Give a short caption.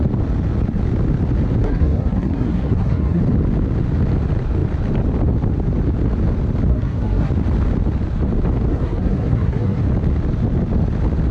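Honda NC700X's parallel-twin engine running at a steady cruise, mixed with heavy wind buffeting on an unshielded action-camera microphone.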